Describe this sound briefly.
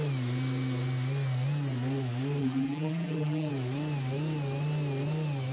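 Bauer dual-action polisher with a foam compound pad running on a car's trunk lid, compounding faded clear coat; its motor hum is loud and steady, wavering up and down in pitch throughout.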